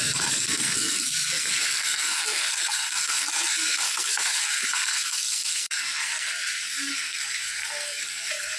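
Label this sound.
frying vegetables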